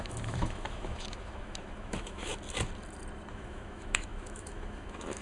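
Fingernails scratching and picking at the seal sticker on a cardboard CPU retail box, giving scattered small clicks and scrapes.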